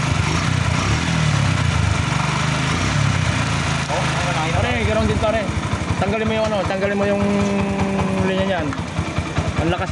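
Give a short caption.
A 125 cc motorcycle engine running steadily at idle, having just been started. It is being run to test the charging system after a full-wave conversion.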